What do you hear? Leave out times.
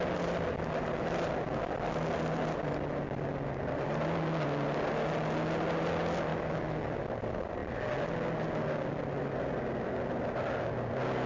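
Race car engine heard onboard, running hard at racing revs.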